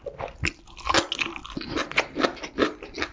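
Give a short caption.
Close-miked chewing of a mouthful of lettuce wrap with spicy stir-fried webfoot octopus, bean sprouts and rice.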